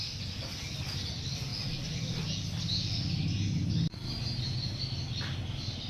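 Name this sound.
bird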